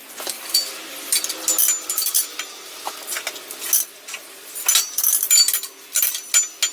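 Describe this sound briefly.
Hand ratchet wrench clicking in short irregular runs as the bolts of a puller are tightened a little at a time to press a pulley off its shaft, with light metallic clinks.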